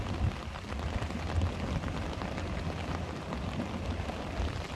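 Steady rain falling, with many close drops pattering on an umbrella held over the microphone, above a low rumble.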